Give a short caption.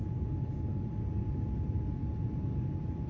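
Jet airliner cabin noise heard from a window seat in flight: a steady low rush of engines and airflow, with a thin constant whine above it.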